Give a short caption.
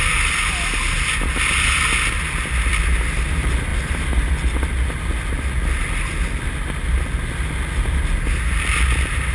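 Wind on an action camera's microphone in paraglider flight.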